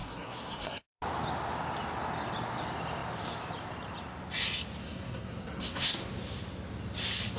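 A rake scraping storm debris across a paved street, about five short scraping strokes starting around halfway through. Birds chirp faintly over steady outdoor background before the raking.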